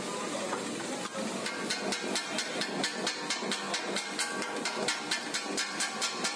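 Two flat steel blades chopping kothu parotta on a flat iron griddle: a fast, even clanging of steel striking the hot plate, about four strikes a second, picking up about one and a half seconds in.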